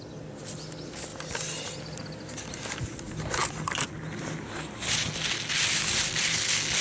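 A plastic bag being handled, with rustling and crinkling that begins about five seconds in and grows louder, after a few sharp clicks from handling. A steady low hum runs underneath.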